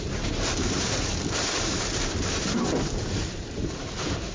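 Hurricane wind and driving rain lashing a vehicle, heard from inside the cabin, the noise rising and falling in gusts with a strong surge about one and a half seconds in.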